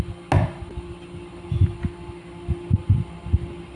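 Handling noises from assembling a small enclosure: scattered low knocks and taps, with one sharp click about half a second in as pliers work a nut tight, over a steady faint hum.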